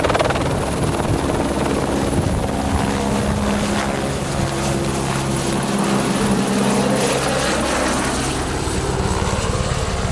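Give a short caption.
Helicopter running close by, loud, with a steady high whine over the rotor noise.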